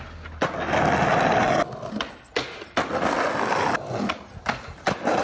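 Skateboard wheels rolling on pavement, with several sharp clacks of the board striking the ground.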